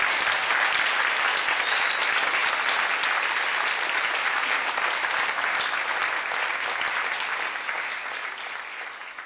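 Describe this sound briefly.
Audience applauding.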